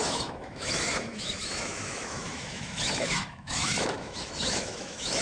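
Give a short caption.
Electric motor and drivetrain of a radio-controlled monster truck whining in throttle bursts, rising and falling in pitch and cutting out briefly a few times, with tyres on loose dirt.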